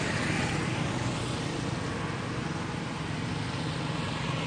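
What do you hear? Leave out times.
Motor vehicles passing on a road over a steady low engine hum.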